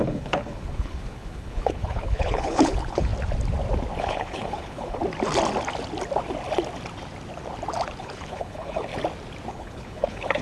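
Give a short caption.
Kayak paddle splashing in the water, with scattered knocks and clatter of the paddle and gear against the kayak's hull.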